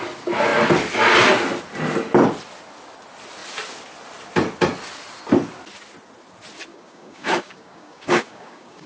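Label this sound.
plywood panels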